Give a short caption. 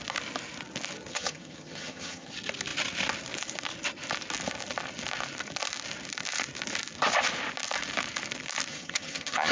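Hands crushing and crumbling lumps of super-dry earth in a plastic tub: irregular crunching and crackling, with powder sifting through the fingers.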